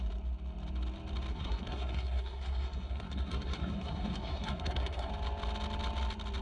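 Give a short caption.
Caterham Seven race car engine at full racing speed, heard from the open cockpit: the pitch rises through the gears and drops back on lifts and downshifts for corners, over heavy wind buffeting on the microphone.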